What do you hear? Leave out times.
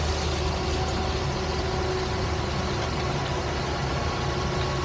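Twin Suzuki outboard motors on a towboat running under way, a steady low drone with a few held tones.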